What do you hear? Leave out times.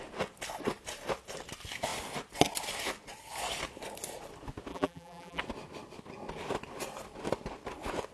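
Biting and chewing chunks of humidifier frost close to a clip-on microphone: near-continuous crisp crunching made of many small crackles and sharp snaps.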